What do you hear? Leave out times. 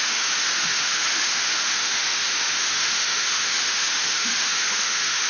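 Waterfall, water pouring over rocks in a continuous, even rush.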